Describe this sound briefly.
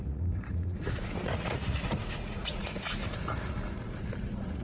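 Handling noise from a camera being picked up and turned around inside a car.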